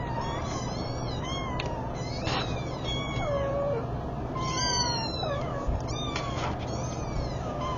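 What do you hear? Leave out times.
Young kittens mewing.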